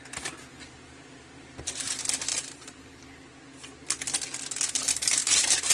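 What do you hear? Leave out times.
Plastic and foil packaging crinkling in irregular bursts as an MRE's main-course pouch and its flameless ration heater bag are handled.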